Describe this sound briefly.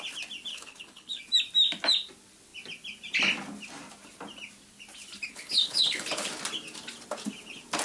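Young poultry peeping in a rapid run of high notes, with wings flapping and scuffling and the knocks of a wire cage lid as a bird is picked up and moved.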